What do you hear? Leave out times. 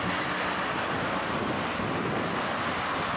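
Street traffic: cars and a city bus passing, a steady wash of road noise with small swells.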